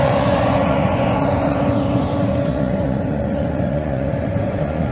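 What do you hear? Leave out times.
HTR265 rotary snowplow running, its engine and snow-throwing blower making a steady drone with a humming tone.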